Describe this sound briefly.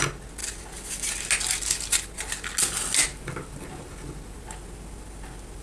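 A wooden match struck on the side of a matchbox.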